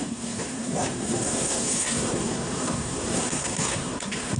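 Cardboard packaging box being handled and moved away: rustling and scuffing, with a few small knocks and clicks near the end.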